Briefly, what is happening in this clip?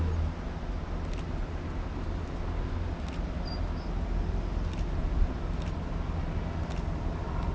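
Police patrol cars and a patrol SUV passing one after another, a steady low rumble of engines and tyres with no sirens.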